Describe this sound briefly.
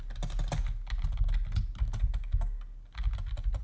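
Typing on a computer keyboard.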